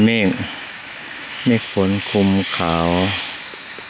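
An insect trilling in a steady high-pitched tone: one call of about a second, then a shorter one.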